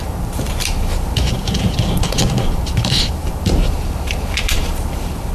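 Scattered small metallic clicks and taps of screws being handled and fitted into a paintball marker's frame, over a steady low hum.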